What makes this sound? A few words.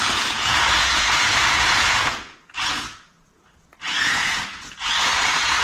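RC car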